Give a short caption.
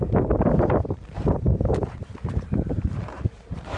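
Wind buffeting the microphone in irregular gusts, a rough noise that rises and falls.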